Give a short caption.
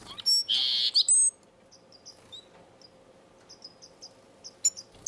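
Blue-capped cordon-bleu singing.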